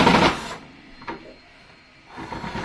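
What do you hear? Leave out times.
Cordless drill driving a screw into a wooden board.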